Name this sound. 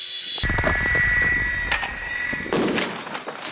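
toy helicopter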